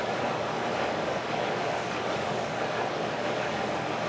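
Steady background noise in the room, an even hiss and hum, unbroken.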